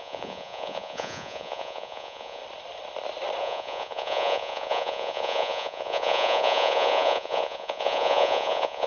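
Crackling static noise, thin and band-limited like an old radio, growing louder through the middle and then cutting off abruptly near the end.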